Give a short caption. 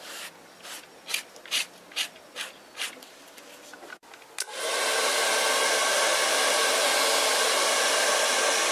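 A run of short rubbing strokes of a pad over leather, coming quicker.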